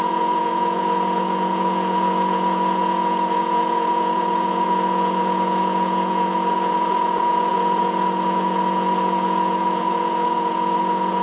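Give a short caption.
Metal lathe running steadily while an end mill turning in its spindle cuts a mild steel block. A steady whine with a slow, regular pulse underneath.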